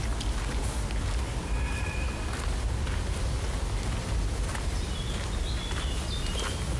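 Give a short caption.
Footsteps on a dirt and gravel path over a steady low rumble.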